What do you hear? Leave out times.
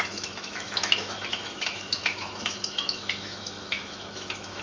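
Whole sea bream frying in a pan of hot cooking oil: a steady sizzle with frequent small crackles and pops of spattering oil.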